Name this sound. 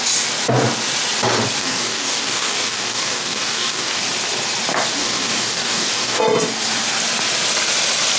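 deep fryer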